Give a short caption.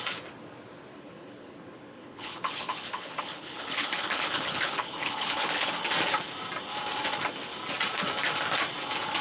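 Catch Me If You Can 2 electric cat toy running, its motor sweeping the wand round under the fabric cover with a whir and a rapid clatter of clicks. It runs in two bouts.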